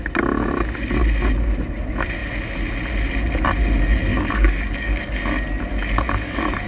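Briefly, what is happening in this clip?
Wind rushing over the microphone of a camera mounted on a hang glider in flight: a steady, heavy rumble of airflow with uneven gusts and a few brief knocks.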